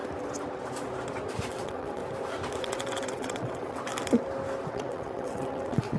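Small plastic sachet of mulberry powder being handled and opened by hand: light crinkling, rustling and small clicks over a steady background hum, with one sharper click a little after three and a half seconds in.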